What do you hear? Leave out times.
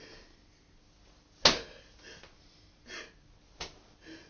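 Someone moving about on a bed.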